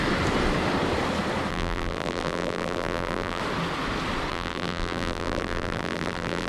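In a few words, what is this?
waves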